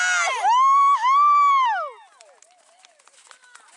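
Spectators cheering a clear show-jumping round: several voices whooping together, then one high-pitched whoop held in two long rising-and-falling calls that stop about two seconds in.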